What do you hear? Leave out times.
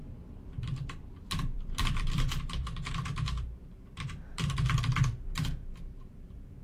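Typing on a computer keyboard in runs of rapid keystrokes.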